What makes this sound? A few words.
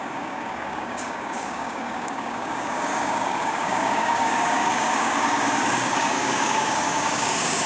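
fire engine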